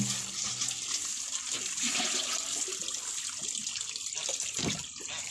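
Water sloshing and splashing as a metal bucket is dipped into a tank of water to scoop out small tilapia, with one sharp knock a little before the end.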